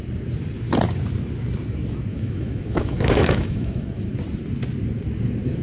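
Spotted dove's wings flapping in two bursts, a short one about half a second in and a longer one around two and a half seconds in: the dove is caught by the foot in a snare and still striking at the decoy dove. A steady low wind rumble on the microphone runs underneath.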